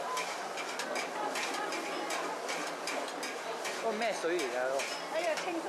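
Flat rice noodles (char koay teow) sizzling as they are stir-fried in a wok, with a steady hiss and frequent sharp clinks and scrapes of the metal spatula and ladle against the wok.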